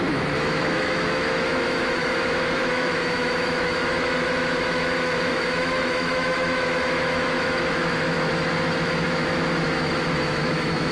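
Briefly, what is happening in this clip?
Syma X5C-1 quadcopter's four small electric motors and propellers buzzing loud and close on the drone's own camera.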